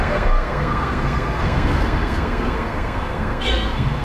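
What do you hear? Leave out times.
Steady road-traffic noise from outdoors, a continuous rumble and hiss.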